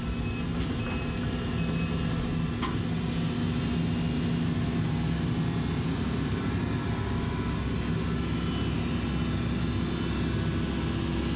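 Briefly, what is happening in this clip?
Case CX80 excavator's diesel engine and hydraulics running steadily, heard from inside the cab.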